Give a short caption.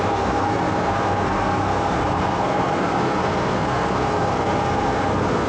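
Steady drone of a 1964 Cessna 172E's Continental O-300 six-cylinder engine and propeller, heard inside the cockpit with wind noise over the airframe, during final approach to landing.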